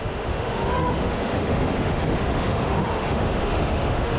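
Strong wind buffeting the microphone over the steady wash of ocean surf.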